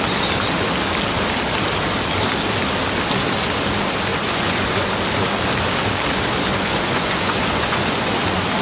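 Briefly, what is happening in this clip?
Gentle rain falling steadily: an even hiss of rainfall with faint, scattered drop ticks.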